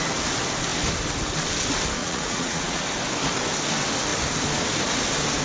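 Rushing river whitewater, a loud, steady wash of water noise with no break or beat.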